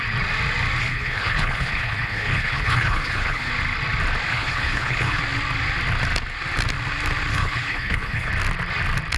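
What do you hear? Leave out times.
Honda CBR1000 inline-four motorcycle engine in a homemade crosskart buggy driving hard over sand. The engine pitch rises and falls with the throttle, over a constant rush of wind and tyre noise.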